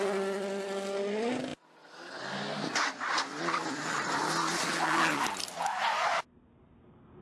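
A rally car's engine revving hard as it slides sideways on loose gravel. It cuts off abruptly, then another rally car approaches at full throttle and goes over a crest with gravel and debris spraying. That sound stops suddenly, leaving a quiet low rumble.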